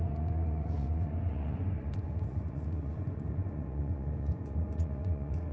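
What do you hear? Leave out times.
Road vehicle driving at steady speed, heard from inside: a constant low rumble of engine and tyres, with a few engine tones drifting slowly up and down in pitch.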